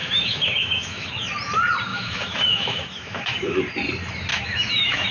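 Small birds chirping repeatedly with short, sweeping calls, with a few sharp clicks now and then.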